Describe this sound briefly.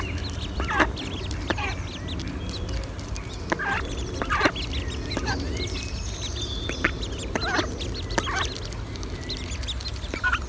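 Mallard hen and her ducklings feeding on seed scattered over grass. Their bills make many quick clicks as they peck at the ground, with duck calls and now and then a brief high duckling peep.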